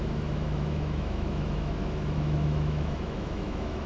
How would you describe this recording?
Cooling Units Drone, All the perishable products waiting at the Port of Santa Cruz in truck trailers with refrigeration units turned on produce an all-masking drone.